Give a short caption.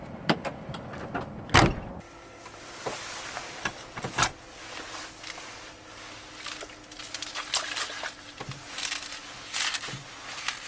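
Camping gear clattering and knocking as it is handled.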